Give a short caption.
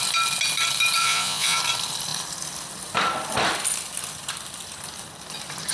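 Hot fried cashews and raisins tipped from a small tempering pan into a steel saucepan of milk pudding.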